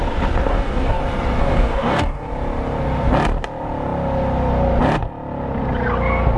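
Car engine revving hard under acceleration, its pitch broken by three sharp cracks with brief dips, as at gear changes.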